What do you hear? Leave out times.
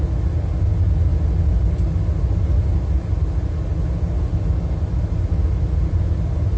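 Steady low machine rumble.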